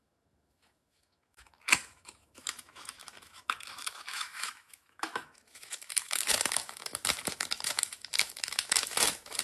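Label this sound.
packaging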